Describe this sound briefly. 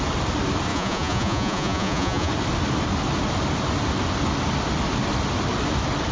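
Water rushing steadily over a concrete weir, an even unbroken noise.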